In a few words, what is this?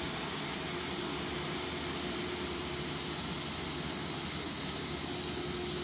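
jet engine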